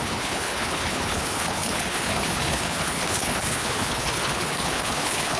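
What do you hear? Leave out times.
Steady rushing of a shallow stream flowing over a rocky bed.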